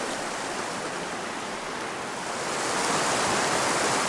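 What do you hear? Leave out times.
Shallow, boulder-strewn mountain stream rushing through whitewater riffles.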